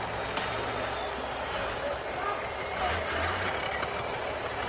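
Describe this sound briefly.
Off-road 4x4 engine revving up and down again and again while crawling over rocks in a gully, the pitch rising and falling with each push of throttle. People talk in the background.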